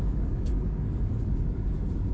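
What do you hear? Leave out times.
Steady low rumble inside the cabin of an Airbus A320 rolling along the runway and turning off onto a taxiway after landing: the jet engines running and the landing-gear wheels rolling over the pavement. A faint steady whine sits above the rumble.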